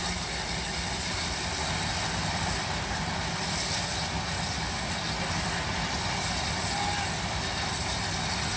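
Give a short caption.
Steam shovels working, a steady rushing noise of their exhaust and machinery that holds even throughout.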